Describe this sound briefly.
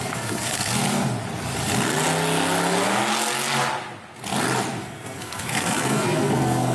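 Supercharged small-block Chevy V8 with an 8-71 blower, in a Ford Ranger drag truck, running at a lumpy, wavering idle as the truck creeps along.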